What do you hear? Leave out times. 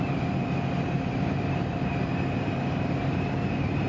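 Shiploader conveyor and cascade loading chute running while bulk Neobor borate is loaded into a ship's hold: a constant industrial rumble with several steady hum tones.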